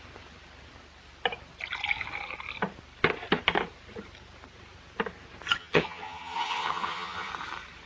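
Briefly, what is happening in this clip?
Drinks being poured from bottles on a tray: glass and bottle clinks, with two spells of liquid pouring into glasses.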